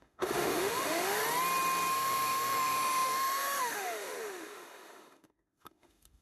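Ryobi 40V brushless cordless battery chainsaw spinning up with a rising electric whine, running at a steady pitch as it cuts through a fallen branch, then winding down to a stop about five seconds in.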